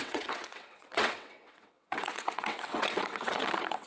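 Plastic bags wrapped around frozen seafood crinkling and crackling as they are handled, in two main spells of rustling with a brief pause about two seconds in.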